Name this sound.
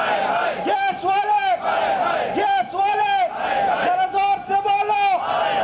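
crowd chanting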